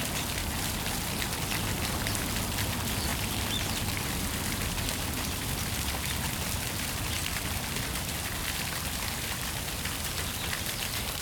Park Avenue Fountain, Baltimore, MD, USA - Fountain and Birds
Recorded with onboard Zoom H4n microphones. The sound of one of the Park avenue fountains as well as some birds from a bird feeder nearby.